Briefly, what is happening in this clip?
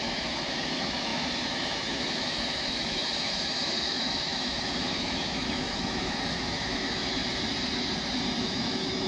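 Twin-engine wide-body jet airliner's turbofan engines running at taxi power as the plane moves along the runway.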